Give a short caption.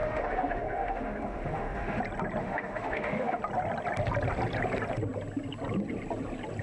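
Underwater bubbling and gurgling from scuba divers' exhaled air and breathing through their regulators, muffled through the camera's underwater housing.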